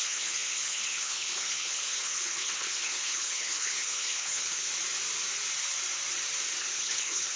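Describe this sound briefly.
KATO N-gauge model trains running on the layout's track.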